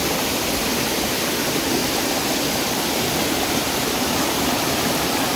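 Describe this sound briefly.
Mountain creek water running and splashing over rocks in small cascades, a steady even rush.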